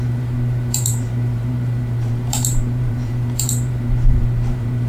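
Computer mouse button clicking three times, a second or so apart, with a faint low hum underneath.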